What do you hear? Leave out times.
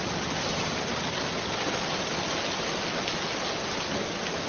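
Steady rain falling.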